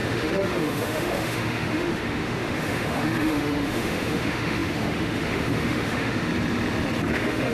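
Steady background noise of a busy market shop, with faint voices talking in the distance and a couple of sharp clicks near the end.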